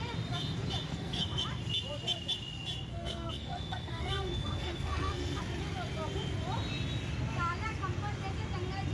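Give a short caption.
Several women's voices chattering at once, none clearly in front, over a steady low rumble.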